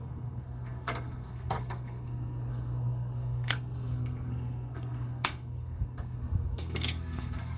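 Needle-nose pliers clicking on the small metal retaining clip inside a steel fuel line's quick-connect fitting as it is worked loose: a few sharp metallic clicks several seconds apart, over a steady low hum.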